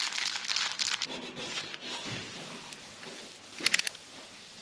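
Aerosol can of two-part epoxy primer being shaken hard to mix it: a dense rattle with the crinkle of a plastic bag over the hand, fading after about two seconds. Quieter rustling follows, with a quick run of sharp clicks about four seconds in.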